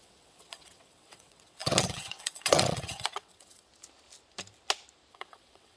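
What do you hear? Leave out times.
A ported Husqvarna 266XP two-stroke chainsaw runs at high revs, its pitch wavering slightly as it cuts into wood.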